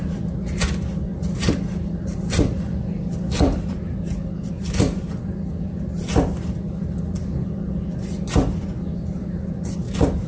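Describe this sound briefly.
Cleaver chopping onion and green bell pepper on a wooden cutting board.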